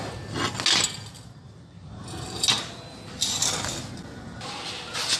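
Metal clanks and clicks of a homemade welded steel pedal assembly being handled and set down, with two sharp knocks, about a second in and just before the three-second mark, and lighter rattles after.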